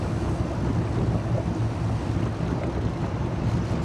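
A boat's engine running steadily with a low hum, under wind noise on the microphone and the wash of waves.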